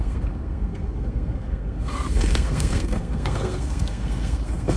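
A flathead screwdriver working at a plastic wire-holder clip, squeezing it from both sides to free it. Light rubbing with a few small clicks.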